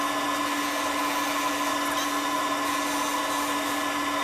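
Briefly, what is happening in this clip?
Big homemade disc sander running steadily while an oak offcut is pressed against the abrasive disc and sanded round on a circle jig: a steady whine over an even hiss.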